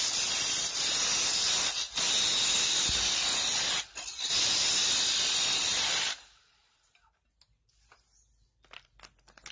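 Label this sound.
wood lathe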